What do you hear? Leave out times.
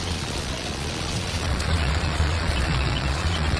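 Steady rain falling on the river and shore, an even hiss.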